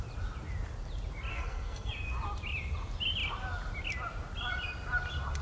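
Several songbirds chirping and singing in short, quick notes. About halfway in, lower, longer calls from another bird join them, and a steady low rumble runs underneath.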